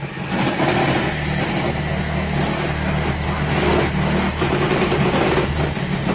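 A power tool running steadily, then stopping near the end.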